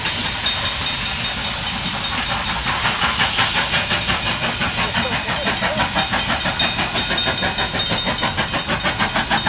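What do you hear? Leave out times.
NZR Ja-class steam locomotive Ja1271 hauling a passenger train.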